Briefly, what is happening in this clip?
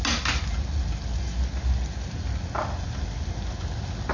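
Tofu slices sizzling in hot oil in a frying pan, a steady frying hiss.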